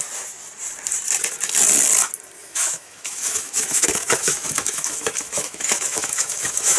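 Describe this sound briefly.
Handling noises of cardboard packaging and plastic DVD cases: scattered clicks and rustles.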